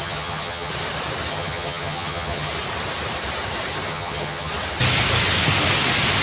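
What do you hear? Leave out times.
Insects chirring in one steady, high, even tone.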